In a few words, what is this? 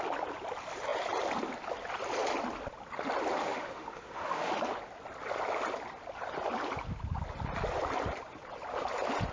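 paddling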